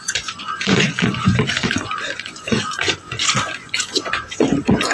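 Eating by hand: fingers mixing and squeezing rice against a plate, with chewing and mouth smacks, heard as irregular short clicks.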